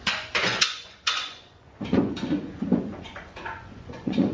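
Irregular metal clanks and rattles from a hydraulic engine hoist being worked to lift a Carolina HV20 bandsaw: a few sharp clicks early, then heavier clunks about two seconds in and again near the end.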